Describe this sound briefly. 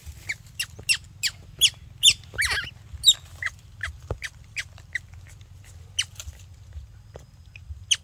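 Dry fallen leaves crackling and rustling in irregular bursts as a baby monkey rolls and wriggles in them.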